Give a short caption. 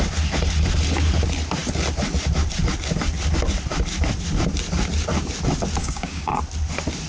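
Hand screwdriver turning screws into an outlet box.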